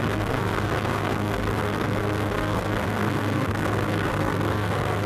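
Light helicopter in cruise flight, heard from inside the cockpit: a loud, steady engine and rotor drone with a constant low hum and no change in pitch.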